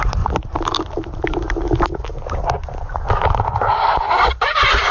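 Muffled underwater sound through an action camera's housing: a low rumble with scattered clicks and crackles of bubbles. About three and a half seconds in it gives way to a short spell of hiss.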